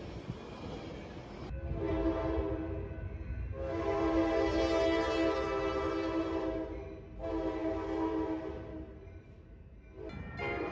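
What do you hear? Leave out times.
Train horn sounding a series of blasts, some long and some short.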